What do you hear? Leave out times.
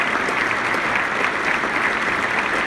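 Theatre audience applauding steadily, a dense, even clapping that holds without a break.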